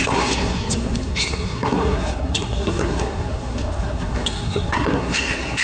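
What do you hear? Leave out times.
Tennis rally on a hard court: a serve.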